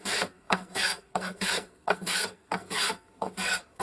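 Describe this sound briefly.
Wood being abraded by hand in back-and-forth strokes.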